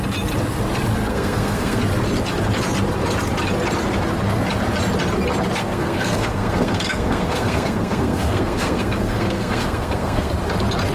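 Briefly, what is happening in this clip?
The 1924 Wee Georgie Wood steam locomotive and its carriage running along 610 mm narrow-gauge track, heard from on board close behind the engine: a steady loud rumble with scattered clicks and clatter of wheels on the rails.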